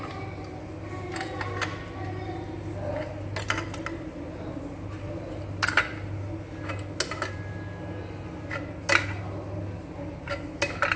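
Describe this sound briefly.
Irregular sharp metallic clinks and clicks as a chrome wall-mounted mixer tap is handled and its wall connections are worked with an adjustable wrench. A steady low hum runs underneath.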